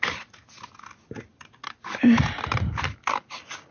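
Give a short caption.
Scissors cutting a printed photo, in short stop-start bursts of snipping and paper rustling.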